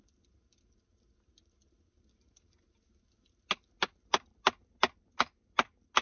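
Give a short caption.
Knife work on a thin plank of split firewood.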